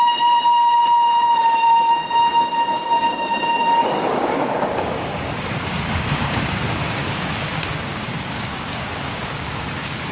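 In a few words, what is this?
train whistle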